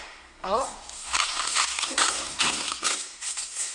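Salt shaken from a shaker into a saucepan of sauce: a run of quick, sharp rattling clicks lasting about three seconds.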